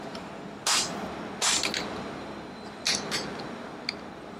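Computer keyboard keystrokes: a handful of sharp, irregularly spaced clicks, with a quick run of them just under two seconds in.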